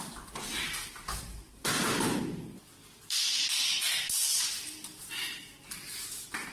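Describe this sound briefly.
Barefoot stick-grappling sparring on foam puzzle mats: irregular scuffling of feet and bodies, thuds as bodies hit the mats in takedowns, and light taps.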